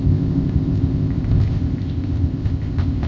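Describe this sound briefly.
Boeing 777-200ER airliner cabin noise during landing: a steady low rumble.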